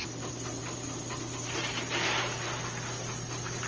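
Electric corn mill running, grinding nixtamal into masa: a steady low motor hum with a gritty crackle from the grinding, and a brief louder hiss about halfway through.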